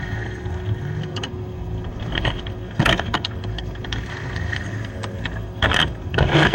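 Steady low rumble of a small boat on open water, with a faint steady hum. Brief loud noisy bursts break in about two and a half seconds in and twice near the end.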